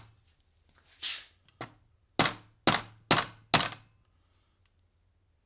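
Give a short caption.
Brass hammer gently tapping a lipped front output seal into an NP231 transfer case housing, working around its edge.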